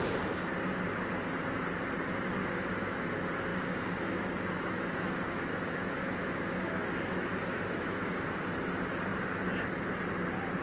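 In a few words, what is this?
balloon burner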